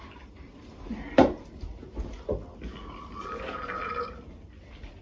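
Aluminium soda cans being drunk from and handled, with a sharp knock about one and a half seconds in as a can is set down on a wooden coffee table, and a lighter knock about a second later.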